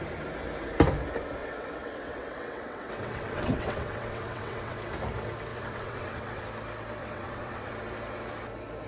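erabros LS1 LiDAR robot vacuum running on its first mapping pass, a steady whir with a sharp knock about half a second in. A low steady hum joins in about three seconds in and drops away near the end.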